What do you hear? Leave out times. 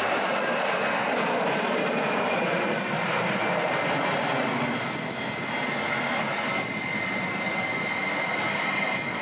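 Airbus A321 airliner's twin turbofan engines at takeoff thrust during lift-off and climb-out: a loud rushing noise with a high whine that slides slowly lower in pitch, fading gradually as the aircraft climbs away.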